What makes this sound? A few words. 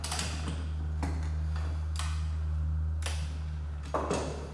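ratchet wrench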